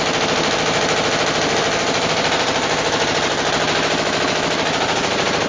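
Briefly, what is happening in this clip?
Belt-driven workshop machinery, such as the lathe that turns and sands cricket bat handles, running steadily with a loud, dense mechanical noise.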